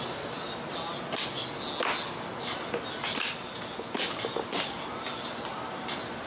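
Wooden pallet boards being pried and broken apart: about five sharp wooden cracks and knocks, with smaller clatters between them, over a steady high chirring of crickets.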